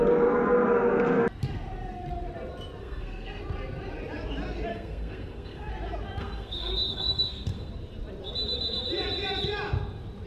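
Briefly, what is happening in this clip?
Soccer players shouting: a loud, drawn-out yell as a shot goes in on the goal, cut off suddenly.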